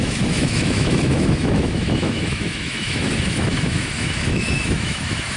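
5-inch gauge live steam Duchess Class model locomotive running along the track with its driver aboard: a steady low rumble from the engine and wheels on the rails.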